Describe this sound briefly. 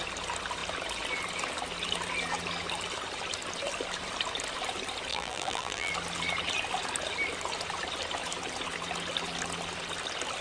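Pot of sekanjabin syrup boiling hard under a layer of foam: a steady bubbling with many small pops.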